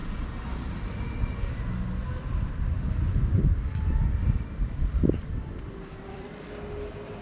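Low rumble of a motor vehicle passing on the street, swelling about three to five seconds in and then fading.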